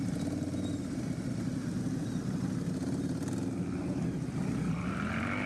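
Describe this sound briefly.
Harley-Davidson motorcycle's V-twin engine idling steadily.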